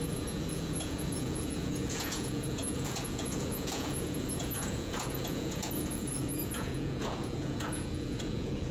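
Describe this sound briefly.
Running rubber-hose production line machinery: a steady drone with low, even tones, dotted with irregular light clicks and ticks.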